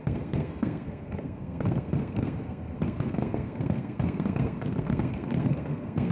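Fireworks display going off: many sharp bangs and crackles in quick, irregular succession, several a second, over a continuous low rumble.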